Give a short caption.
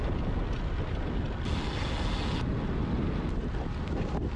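Wind buffeting the microphone of a camera on a moving bicycle: a loud, steady rumble.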